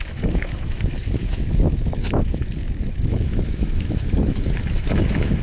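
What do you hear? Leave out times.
Mountain bike rolling downhill over loose gravel and rocks: tyres crunching and parts rattling in irregular clicks, over a constant low rumble.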